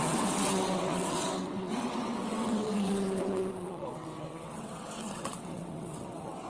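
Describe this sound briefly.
Racing car engines revving and passing, rising and falling in pitch in several waves, with voices around them.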